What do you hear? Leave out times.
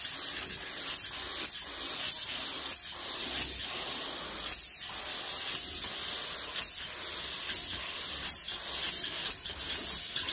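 Spray foam gun hissing steadily as it sprays two-component rigid polyurethane foam.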